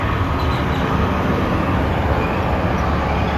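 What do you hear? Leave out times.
Steady outdoor traffic and vehicle noise with a low rumble.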